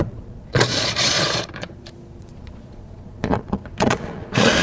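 Cordless driver with a 7 mm socket running to back out the door-panel screws: two short runs of about a second, one about a second in and one near the end, with a few light clicks between.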